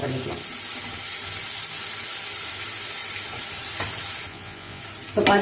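Sliced onions sizzling steadily in hot oil in a nonstick kadai, with a metal spatula scraping and stirring them at the start and again near the end. The sizzle dips briefly about four and a half seconds in.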